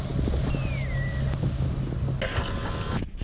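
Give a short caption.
A motor cruiser's engine drones steadily while under way, with wind buffeting the microphone.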